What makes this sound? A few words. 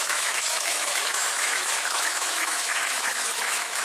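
audience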